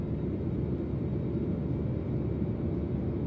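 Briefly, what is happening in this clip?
Airliner cabin noise during the climb after take-off: the jet engines and rushing air make a steady, even, mostly low rumble.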